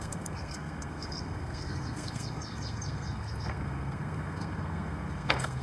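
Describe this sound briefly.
Outdoor ambience: a low steady rumble.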